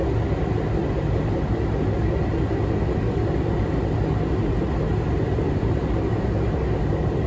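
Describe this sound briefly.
Tugboat's diesel engine running steadily under load while towing, a continuous low drone with a faint steady high whine above it.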